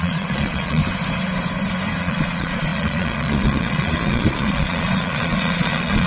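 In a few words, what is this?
combine harvester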